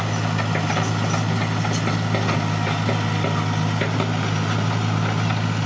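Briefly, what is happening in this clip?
Heavy diesel construction machine engine running steadily, with scattered clanks and knocks.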